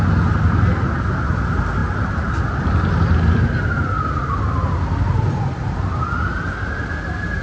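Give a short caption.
Downtown street traffic running.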